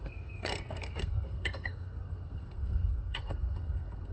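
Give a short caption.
Scattered light metallic clicks and taps as an Alaskan chainsaw mill's clamp is fitted to the chainsaw bar and its bolts are worked with the chainsaw's bar wrench, over a steady low rumble.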